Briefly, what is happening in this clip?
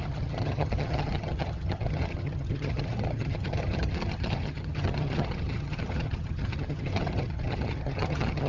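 Steady wind rumble and buffeting on a moving GoPro's microphone.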